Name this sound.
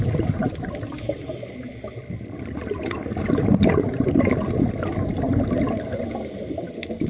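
scuba bubbles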